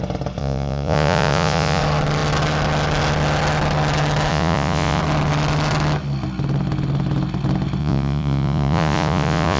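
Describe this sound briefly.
Rally car engines revving at the exhaust, first a Proton hatchback's and, after a cut, a Subaru Impreza's flat-four held at raised revs.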